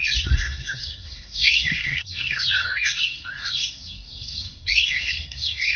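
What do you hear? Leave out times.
Cockatiels chirping and calling in a near-continuous stream of short notes that bend up and down in pitch.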